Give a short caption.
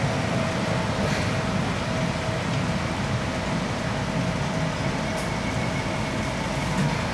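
Seibu 2000 series electric train running out of a station, heard from inside the cab: a steady rumble of motors and wheels on the rails.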